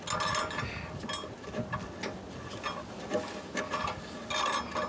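Light, scattered metallic clicks and ticks as a new outer tie rod end is turned by hand onto the left-hand-threaded inner tie rod of a 2012 Ford F-250's steering linkage.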